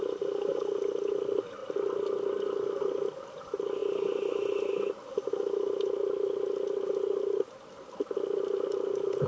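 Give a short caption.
Underwater sound picked up by a diver's camera.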